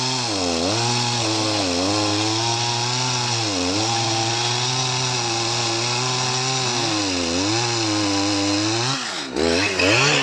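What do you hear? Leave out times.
Stihl MS 881 two-stroke chainsaw cutting through a mahogany log at full throttle, its engine pitch sagging and recovering again and again as the chain bites into the wood.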